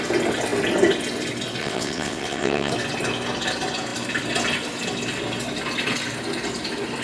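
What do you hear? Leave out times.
Water in a red-eared slider turtle tank splashing and trickling as the turtles thrash over food.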